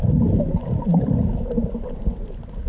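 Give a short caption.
Underwater recording: muffled bubbling and gurgling of divers' exhaled air and water moving around the camera, with irregular low rumbles and a few sharp ticks.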